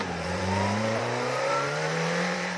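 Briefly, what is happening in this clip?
An off-road 4x4's engine revving hard as it climbs out of a deep muddy trench.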